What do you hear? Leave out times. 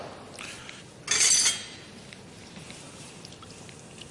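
Pepper mill being twisted over a bowl.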